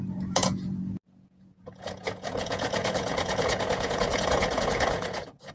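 Sewing machine running a quick, even burst of stitches for about three and a half seconds, sewing gota lace onto a fabric strip, with a couple of light clicks before it starts.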